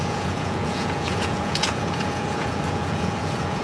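Steady background room hum with a thin steady tone running through it, and a few faint soft clicks about one and a half to two seconds in.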